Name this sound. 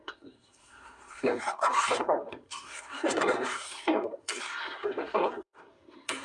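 spatula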